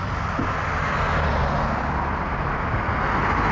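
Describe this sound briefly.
Road traffic passing.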